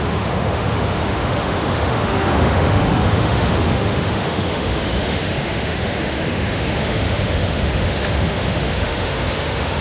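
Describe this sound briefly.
Sea surf washing over a rocky shore, with wind rumbling on the microphone.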